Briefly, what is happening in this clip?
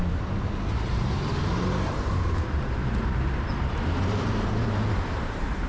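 City street traffic.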